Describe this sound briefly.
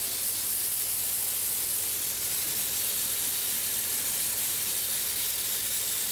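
Dry ice blasting gun spraying against a car's underbody.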